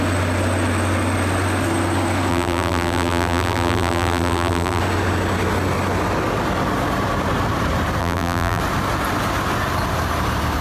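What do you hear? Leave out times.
Heavy engine of a log-laden Ford Canadian Military Pattern timber truck pulling under load.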